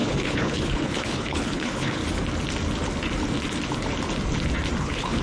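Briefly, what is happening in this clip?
Heavy rain falling steadily: a constant hiss dotted with many close, sharp drop hits, over a steady low rumble.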